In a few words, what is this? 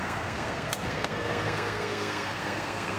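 traffic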